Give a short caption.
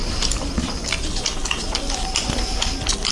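Two people eating roti and palak paneer with their hands: chewing, with many small clicks of mouth and fingers, and soft tearing of the flatbread.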